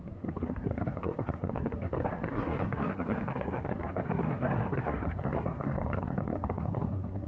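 Horses galloping: a dense patter of hoofbeats that builds about half a second in and fades near the end as the riders pass.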